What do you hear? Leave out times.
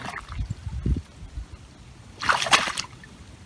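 Boots shifting in shallow water on wet, slushy lake-shore ice: faint sloshing and small knocks.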